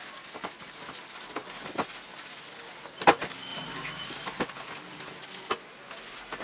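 A child's bicycle frame being scrubbed by hand in a plastic tray of soapy water: irregular splashes and light knocks of the frame against the tray, the loudest about three seconds in as the frame is lifted and turned.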